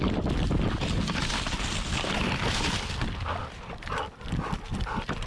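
A dog running along a dirt trail, heard from a camera on its harness: quick thudding footfalls in a galloping rhythm with the camera being jolted. It eases off about three seconds in into lighter, quieter steps.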